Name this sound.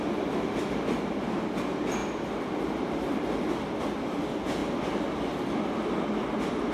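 subway train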